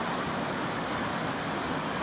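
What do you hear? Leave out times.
River water rushing steadily over rocks in small rapids, an even, unbroken noise.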